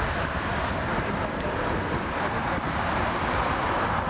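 Steady, distant roar of an Airbus A320-232's two IAE V2500 turbofans at takeoff thrust during the takeoff roll.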